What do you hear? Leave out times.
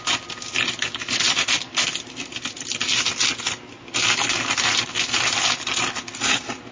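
Thin clear plastic bag crinkling and crackling as gloved hands work it open.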